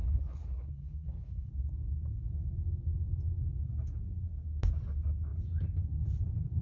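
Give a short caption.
Low rumble of road noise inside a moving Polestar 2 electric car.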